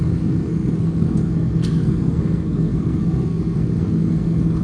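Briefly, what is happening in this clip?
Cabin noise of an Airbus A330-300 airliner in climb, heard over the wing: a steady, loud low rumble of the General Electric CF6-80E1 turbofans and the airflow, with a steady low hum running through it.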